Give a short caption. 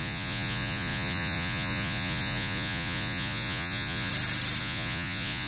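Hycon HCD50-200 hydraulic core drill cutting a 200 mm hole through a stoneware pipe: a steady grinding hiss from the core bit over the even hum of the 13 hp hydraulic power pack, with no change in pitch or level.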